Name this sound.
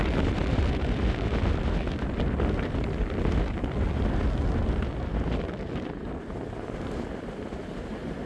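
wind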